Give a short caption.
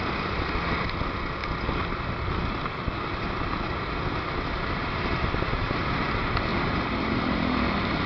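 Steady riding noise of a motorcycle heard through an action camera's waterproof case: wind and road rumble with the engine underneath.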